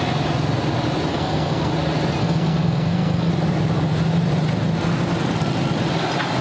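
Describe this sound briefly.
Lead battery plates being handled and trimmed with a knife.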